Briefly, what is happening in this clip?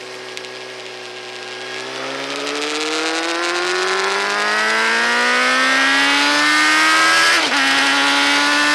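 Motorcycle engine under hard acceleration on a track straight.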